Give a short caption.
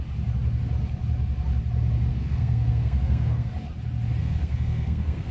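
Motor yacht running at speed: a deep, uneven rumble of its engines and wind buffeting the microphone, with water rushing past the hull.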